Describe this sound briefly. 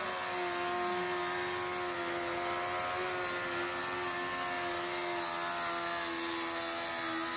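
Sport motorcycle engine held at high, steady revs during a burnout, the rear tyre spinning on the pavement.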